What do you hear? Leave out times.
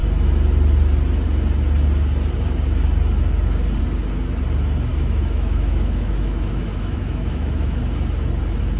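Idling truck engine: a steady low rumble with an even hum above it.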